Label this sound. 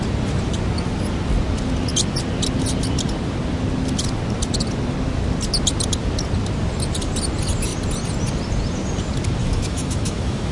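mouse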